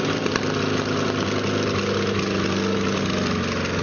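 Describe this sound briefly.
A VW 36 hp 1200 cc air-cooled flat-four engine running steadily on its first successful run after being revived.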